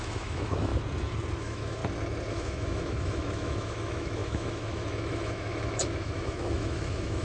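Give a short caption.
Tractor engine running steadily, heard from inside the cab, with a couple of short clicks; the manure spreader's beaters are not yet switched on.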